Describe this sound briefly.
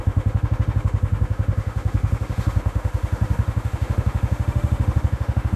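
Motorcycle engine running at a steady speed while riding, with an even, rapid low pulsing throughout.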